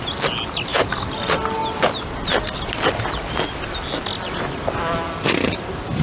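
Dartmoor pony grazing close by, tearing off grass in crisp pulls about twice a second, with small birds chirping. About five and a half seconds in there is a short, louder rush of noise.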